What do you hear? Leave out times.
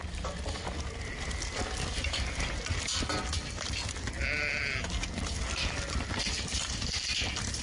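Pen of Border Leicester rams: a few short bleats, over the clicks and knocks of the flock shuffling and jostling on the dirt.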